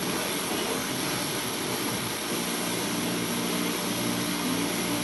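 FM radio static from a portable multiband receiver's speaker tuned to 94.3 MHz: a steady hiss, the sign of a weak, fading signal, with faint tones breaking through about halfway through.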